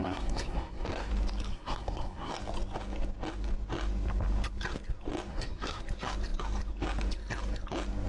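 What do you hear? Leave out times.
Close-miked crunching of matcha-dusted ice as it is bitten and chewed: a dense run of sharp, irregular crunches, over a steady low hum.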